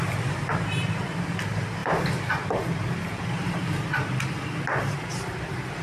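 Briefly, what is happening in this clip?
Wooden rolling pin working thin dough on a marble slab, giving scattered light knocks and clicks, over a steady low motor rumble.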